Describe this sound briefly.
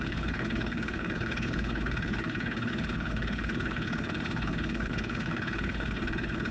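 Steady mechanical hum.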